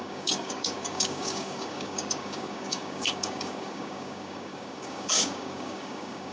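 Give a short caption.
Eating by hand from a plate of snail curry and rice: scattered sharp clicks and taps as snail shells knock against each other and the plate, with mouth noises of chewing, over a steady low hum.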